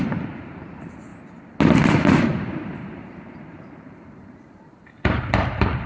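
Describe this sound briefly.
Aerial firework shells bursting.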